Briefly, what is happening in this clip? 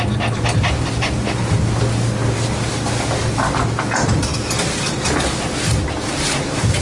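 Maltipoo panting while it is groomed, with scattered sharp clicks from the grooming tools over a steady low hum.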